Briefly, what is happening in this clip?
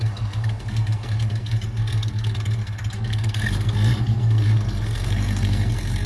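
1968 Dodge Charger R/T's V8 idling through its dual exhausts just after starting, a steady lumpy rumble.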